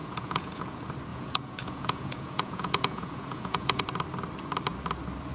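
Scattered sharp clicks at an irregular pace from handling a 5th-generation iPod nano: a headphone plug going into its jack and its click wheel being pressed and scrolled, over a faint steady hiss.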